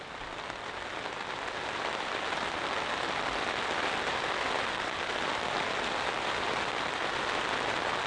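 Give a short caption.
Rain on a tent.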